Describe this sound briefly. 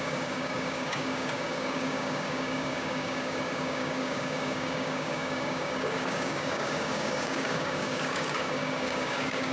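Brother HL-L2350DW compact laser printer starting up suddenly and running a print job.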